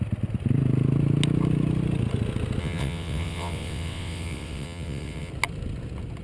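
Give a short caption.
Dirt bike engine running while riding a rough dirt trail.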